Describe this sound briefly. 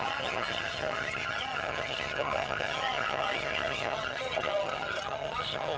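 Voices coming through a Superstar CB radio's speaker on channel 28, garbled past making out, over a steady low hum and noise.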